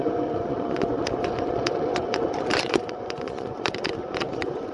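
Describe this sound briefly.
Lime electric scooter in motion.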